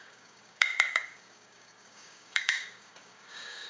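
Light plastic clicks and taps from a makeup brush and a mineral-powder jar lid being handled: three quick clicks about a second in and two more a little later, with a soft hiss near the end.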